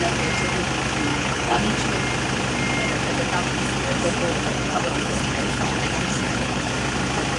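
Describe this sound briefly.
A vehicle engine idling steadily under the murmur of people talking.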